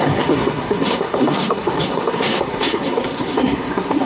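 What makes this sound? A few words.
pencil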